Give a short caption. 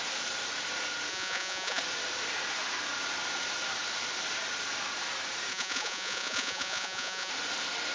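Steady machine-shop running noise: an even hiss with a constant high-pitched whine and a faint low hum, unchanging throughout, from large CNC machinery under power.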